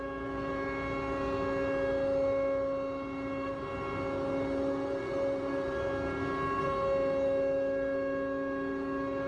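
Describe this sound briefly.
CNC router with a vacuum table milling a grid of pockets into an MDF sheet: a steady machine whine of several held tones over cutting noise.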